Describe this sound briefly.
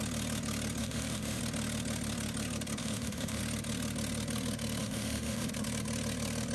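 1952 Chevy dump truck's straight-six engine idling steadily on gasoline squeezed into the carburetor from a bottle.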